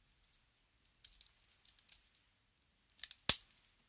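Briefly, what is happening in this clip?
Plastic housing of a BlackBerry 957 handheld squeezed at the corners: light scattered plastic clicks.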